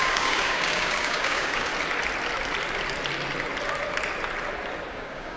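Audience applauding, a dense patter of hand claps that slowly fades away.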